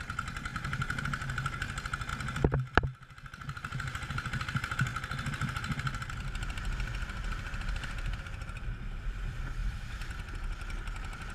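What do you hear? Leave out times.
Engine of a narrow long-tail boat running steadily at speed, with water rushing past the hull.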